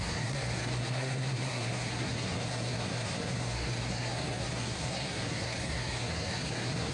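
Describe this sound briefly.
Steady low hum over a constant even hiss of outdoor night ambience, unchanging throughout.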